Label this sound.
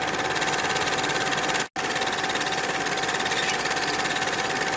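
film projector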